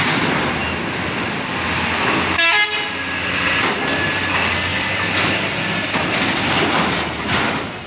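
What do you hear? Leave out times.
Heavy vehicles, a coach bus and a cargo truck, driving onto a ferry over its steel loading ramp: engines running, with repeated clanks and bangs as the wheels cross the ramp's plates.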